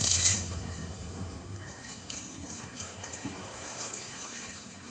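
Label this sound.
pouring water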